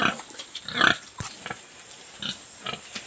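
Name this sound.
pig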